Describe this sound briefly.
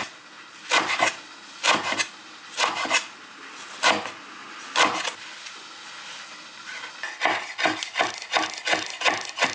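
Chef's knife chopping blanched greens on a wooden cutting board: a series of sharp knocks of the blade on the board.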